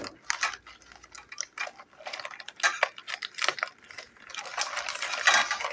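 Black plastic mailing bag crinkling and rustling as it is handled and pulled at, an irregular run of small crackles and clicks that grows denser near the end.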